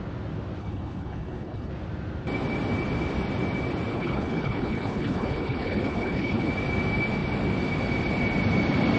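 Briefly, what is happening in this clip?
Boeing 747 freighter's four jet engines at takeoff power.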